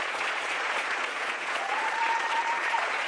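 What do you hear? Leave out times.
Audience and on-stage contestants applauding steadily, many hands clapping at once.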